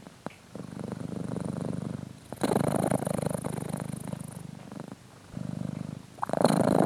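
British Shorthair cat purring softly, the purr swelling and fading in cycles of a few seconds as it breathes in and out, with brief gaps between breaths.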